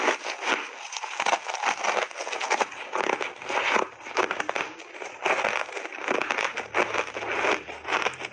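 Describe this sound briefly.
Refrozen shaved ice, studded with gummy candy, being bitten and chewed close to the microphones.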